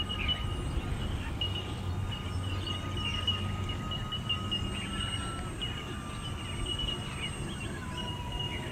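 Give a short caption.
Twin-engine RC model floatplane's motors and propellers, a steady thin whine overhead. The pitch drops in a few small steps as the plane comes down low to land.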